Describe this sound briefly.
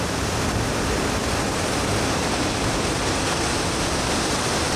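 Ocean surf: a steady rush of breaking waves and whitewater, swelling and easing a little.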